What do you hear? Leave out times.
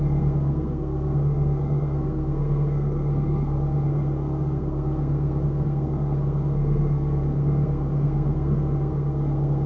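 Steady, even hum inside a car idling at a standstill in traffic, a constant drone with no revving or sudden sounds.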